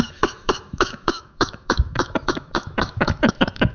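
A man laughing hard and almost silently, in a rapid run of short breathy gasps that quicken near the end.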